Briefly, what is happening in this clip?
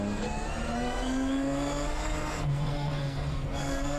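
BMW 325 Group A rally car's straight-six engine heard from inside the cabin, accelerating hard with rising pitch.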